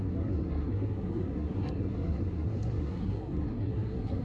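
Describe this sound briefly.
Steady jet airliner cabin noise in flight: a deep, even rumble of engines and rushing air.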